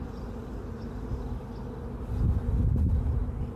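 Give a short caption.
Honeybees buzzing: a steady hum from the bees of a nucleus colony flying around the hive boxes.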